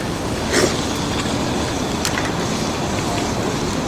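Wood fire burning in a small metal fire stand: a steady hiss with two sharp pops, about a second in and again past two seconds.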